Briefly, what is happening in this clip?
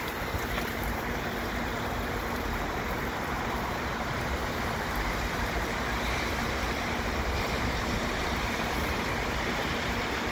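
Commuter train with an F59PHI diesel locomotive standing at a station platform.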